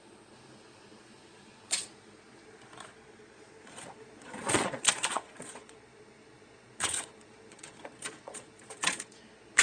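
Circuit boards being shuffled through by hand, knocking and clattering against each other in scattered sharp clacks, with a dense flurry about four and a half seconds in.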